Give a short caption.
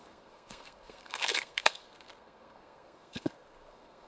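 Firewood being split with an axe on a chopping block: a handful of sharp wooden cracks.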